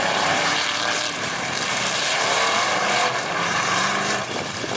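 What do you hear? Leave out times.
Several demolition derby trucks' engines revving hard and unevenly, their pitch repeatedly rising and falling as they ram and push one another in a dirt arena.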